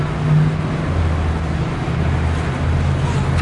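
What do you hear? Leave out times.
Steady low rumble of background noise.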